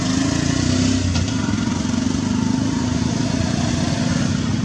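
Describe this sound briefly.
Steady low rumble of motor traffic with indistinct voices underneath.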